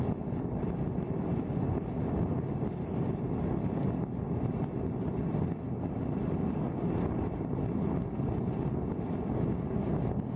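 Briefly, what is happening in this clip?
Steady roar of a homemade furnace firing as it heats a steel slab to red heat.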